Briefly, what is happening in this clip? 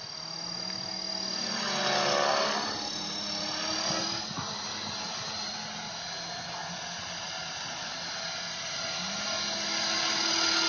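450-size electric RC helicopter (HK450 V2) in flight: the Turnigy SK3 2839 3600KV brushless motor and geartrain whine over the buzz of the main rotor. The pitch of the whine shifts up and down several times as the helicopter manoeuvres.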